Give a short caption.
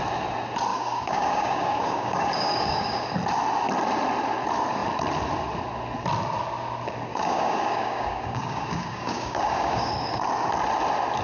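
Racquetball rally.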